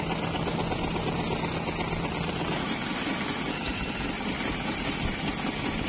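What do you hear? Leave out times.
Kartar 4000 combine harvester running steadily while its unloading auger pours wheat grain into a trolley: a steady machine drone with the hiss of falling grain.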